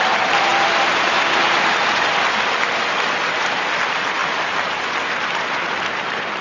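A large arena crowd applauding, loud and dense, dying away near the end.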